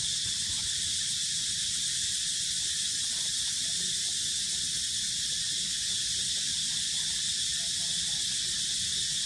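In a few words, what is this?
insects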